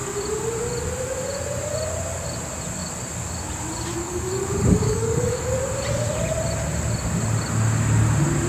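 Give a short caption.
Insects trilling steadily with a high, unbroken buzz and a faster pulsing chirp.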